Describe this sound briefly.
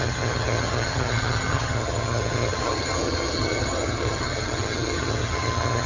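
AirCraft PowerGlide cordless hard floor cleaner running, its two spinning microfibre pads scrubbing ceramic tiles: a steady low motor hum that swells and eases as it is pushed about.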